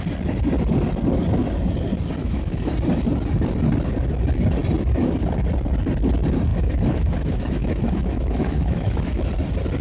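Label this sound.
freight train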